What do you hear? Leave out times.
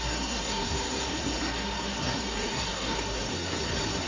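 KC-130J Hercules turboprop engines running, a steady loud drone with a constant high whine over a low rumble, heard from inside the cargo hold with the rear ramp open.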